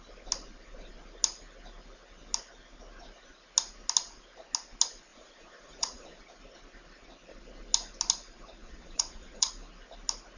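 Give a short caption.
Computer mouse buttons clicking at irregular intervals, often in quick pairs, over a faint steady low hum.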